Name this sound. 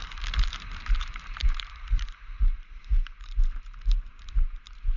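footsteps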